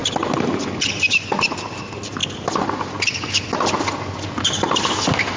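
Tennis rally on a hard court: sharp racquet strikes and ball bounces, with crowd noise swelling near the end as the point finishes.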